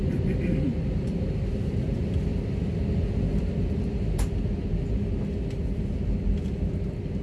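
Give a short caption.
Jet airliner cabin noise while taxiing: the engines' steady low rumble.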